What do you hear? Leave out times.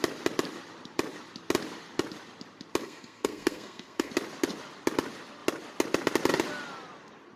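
Fireworks going off in a rapid barrage.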